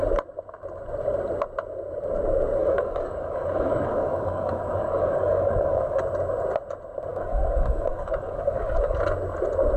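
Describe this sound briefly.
Underwater sound picked up by a camera submerged in a swimming pool: a steady muffled wash of water noise, with scattered sharp clicks and knocks from underwater hockey sticks and the puck striking the pool floor.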